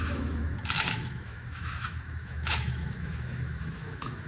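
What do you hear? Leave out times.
Whole coriander seeds tipped into a pan with a little sesame oil and stirred for dry-roasting.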